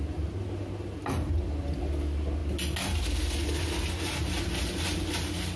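Kitchen utensils clattering against dishes: two sharp clinks, about a second and a half apart, over a steady low hum.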